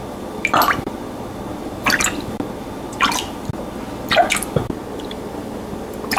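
Spoonfuls of soy sauce and cooking sake tipped from a metal tablespoon into a glass measuring jug, each landing with a short splash, five times in all.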